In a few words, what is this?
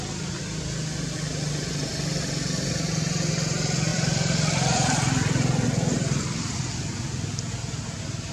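motor vehicle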